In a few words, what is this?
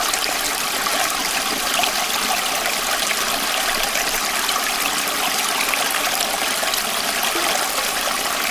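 waterfall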